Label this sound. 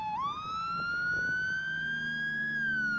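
fire truck siren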